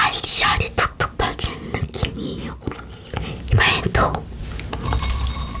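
Close-miked chewing of crisp angel-hair candy, spun strands of caramelized sugar, in short bursts of crackly crunching, mixed with soft whispered talk. Near the end, a fine crackly rustle as strands of the candy are pulled apart on the plate.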